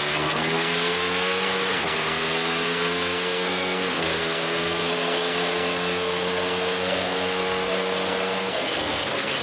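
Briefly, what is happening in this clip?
Aprilia SXV 550 supermoto's V-twin engine through a full titanium Akrapovic exhaust, at race pace on track. The pitch repeatedly climbs and drops back in quick steps as it upshifts, holds steady on a straight.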